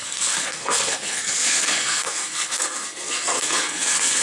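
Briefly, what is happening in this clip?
Cardboard packaging being pulled out of a manila envelope and handled.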